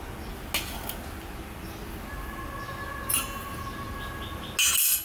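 Stainless steel bowls and a metal spoon clinking on a table: a single ringing clink about half a second in, a lighter one past the middle, and a louder double clatter near the end as the spoon is set into a steel bowl.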